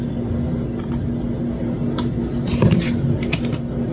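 Small clicks and taps of hands handling bread, bacon and a plastic bottle on a kitchen countertop, with a louder knock about three seconds in and a few light ticks after it, over a faint steady hum.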